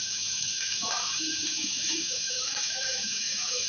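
Cumin seeds sizzling in hot cooking oil: a steady frying hiss with a few sharp pops and crackles.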